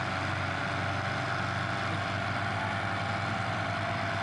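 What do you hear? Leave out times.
Diesel engines of two tractors, an NH Ghazi and a Ford 5880, running steadily at constant revs while pulling a loaded brick trolley.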